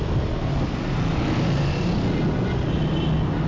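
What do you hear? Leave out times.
Road and traffic noise from a car driving slowly through city streets: a loud, steady low rumble from the car and surrounding vehicles.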